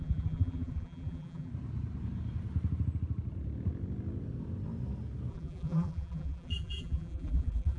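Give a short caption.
Modified cars' loud aftermarket exhausts running, a rapid low rumble that rises and falls as engines are revved now and then.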